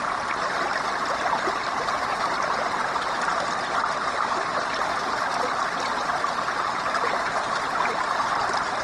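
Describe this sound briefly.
A small creek's water spilling over a low rock ledge into a shallow pool: a steady, unbroken splashing rush.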